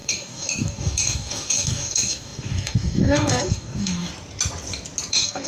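Metal spoons clinking and scraping on china plates and bowls as people eat rice and soup, a rapid irregular run of sharp clicks. A short wavering call, like a voice, sounds a little past halfway.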